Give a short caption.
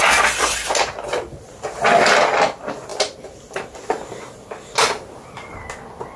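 Hard plastic toys being handled: a Peppa Pig toy airplane and small plastic figures clicking and knocking together.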